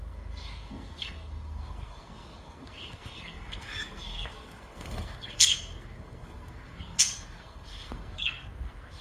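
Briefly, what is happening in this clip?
A flock of budgerigars chirping and squawking in an aviary: many short, high calls from several birds overlapping.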